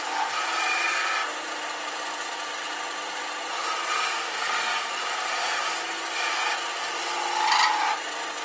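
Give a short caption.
Metal lathe turning a steel rifle barrel while a tool bit cuts a wedding-band ring into it: a steady scraping cutting noise over the lathe's running hum.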